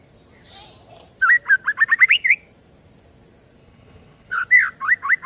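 White-rumped shama (murai batu) calling: two short phrases of quick rising notes, each run speeding up and climbing higher in pitch, about three seconds apart.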